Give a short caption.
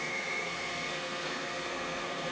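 Bandsaw running steadily as it cuts a circle out of a board blank rotated by hand on a pivot-pin jig.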